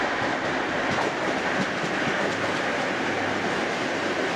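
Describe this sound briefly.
Class 31 diesel locomotive 31233 propelling a test train past at speed: its English Electric engine runs under the wheel and rail noise.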